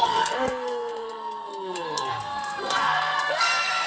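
Spectators and players shouting and cheering at a football match, many voices overlapping and rising and falling. A single sharp thump, like a ball being kicked, cuts through about two-thirds of a second in.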